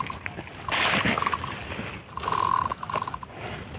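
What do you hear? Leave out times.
Plastic toy truck's wheels rolling, rattling and crunching over stony dry soil as it is dragged along, with a few sharp clicks and a steady high tone that comes and goes several times.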